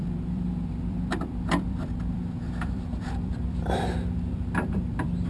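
A handful of short clicks and taps from a screwdriver and fingers working at the screws of a 1975 Corvette's rocker-panel trim, with a soft rustle about two-thirds through, over a steady low hum.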